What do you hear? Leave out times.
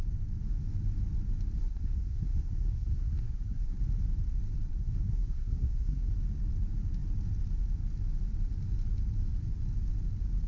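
1995 Ford Taurus driving along: a steady low rumble of engine and road noise.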